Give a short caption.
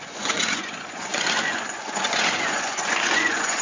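Peugeot 205's XUD diesel engine cranking on the starter for a cold start with newly fitted glow plugs.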